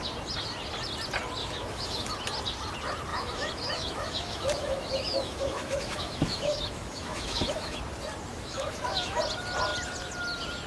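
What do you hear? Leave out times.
Chickens clucking in short runs several times, over a steady background of small birds chirping.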